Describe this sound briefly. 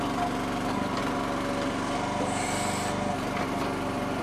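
Small gasoline engine of a Red Rock towable mini backhoe running steadily, driving the hydraulics as the bucket digs through wet, rocky mud.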